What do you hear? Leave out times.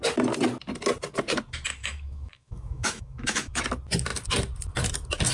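Makeup bottles, brushes and compacts being picked up and set down in clear acrylic organizers: a rapid, irregular run of clicks and taps of plastic and glass, with rubbing and scraping.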